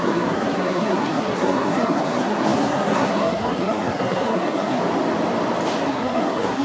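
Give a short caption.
Articulated city bus driving along, heard from inside the cabin.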